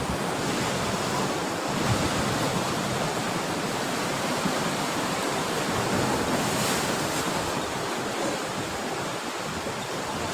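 Steady wash of sea surf breaking on a rocky shore, with wind on the microphone.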